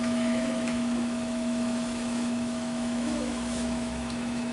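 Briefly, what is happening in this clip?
Singing bowl ringing after a single mallet strike: one steady low tone with fainter higher overtones, slowly fading.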